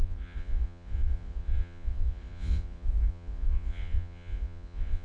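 Wind buffeting the microphone in uneven low gusts while moving along the lane, with a few faint, short breathy sounds above it.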